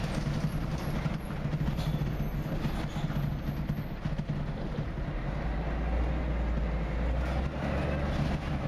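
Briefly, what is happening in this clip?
Inside a Scania L113CRL single-deck bus on the move: the rear-mounted 11-litre six-cylinder diesel running under load with body and window rattle.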